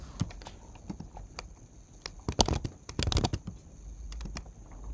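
Typing on a computer keyboard: scattered keystrokes, then a quick run of key presses about two and a half seconds in.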